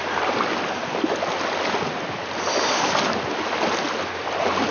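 Shallow river water rushing and splashing steadily over rocks, heard from among the current.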